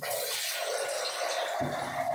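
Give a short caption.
Rushing water noise coming over a live-chat phone connection.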